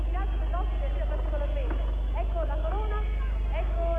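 Indistinct voices of several people calling out at once, over a steady low electrical hum.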